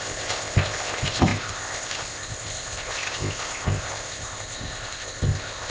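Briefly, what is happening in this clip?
Tomato and onion sauce sizzling and bubbling in oil in a frying pan as a silicone spatula stirs it, with a few soft taps of the spatula.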